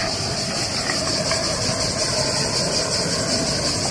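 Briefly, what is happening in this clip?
Chorus of cicadas in the trees, a steady, high, finely pulsing buzz.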